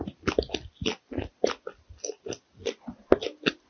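Close-miked chewing: a person eating with the mouth closed, giving a quick, irregular run of short crunching clicks, several a second.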